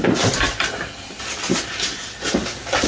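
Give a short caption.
Scattered light knocks and rustling as the frame parts of a portable pickleball net, its feet and posts, are handled and set in place.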